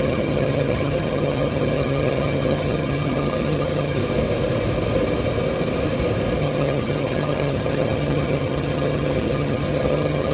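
Chicken patties frying in oil in a nonstick pan on a gas burner, under a loud, steady machine drone.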